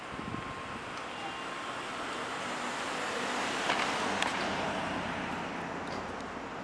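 A vehicle passing on the street: its noise swells to a peak about four seconds in and then fades, over a low steady rumble.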